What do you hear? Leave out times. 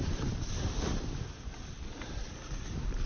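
Wind rushing over the microphone at skiing speed, mixed with the hiss of skis cutting through powder snow, with uneven surges in level through the turns.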